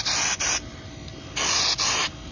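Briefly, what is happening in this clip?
Aerosol can of VHT Nite-Shades translucent black lens paint spraying in four short hissing bursts.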